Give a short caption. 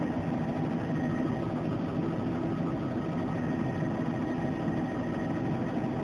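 Bell JetRanger helicopter in flight, heard from inside the cabin: the steady drone of its turbine engine and rotors, with a thin steady whine over it.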